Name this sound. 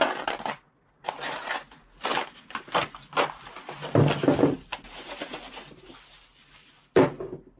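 paper bag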